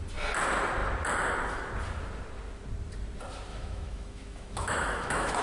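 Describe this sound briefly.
Table tennis ball clicking off bats and the table: two single clicks early.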